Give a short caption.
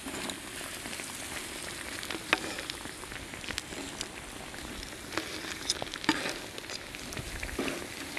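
Food sizzling steadily on a grill and in a frying pan over a wood fire, with scattered short clicks of metal tongs and knocks against a wooden board.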